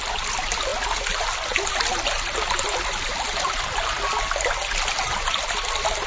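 Aquarium water trickling with a steady fizz of many tiny crackles, heard from inside the tank.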